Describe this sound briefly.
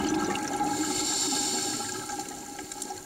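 Underwater sound of a scuba diver breathing through a regulator.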